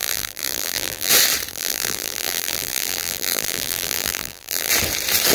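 Footsteps crunching through dry fallen leaves on the forest floor, a crunch with each step at a steady walking pace.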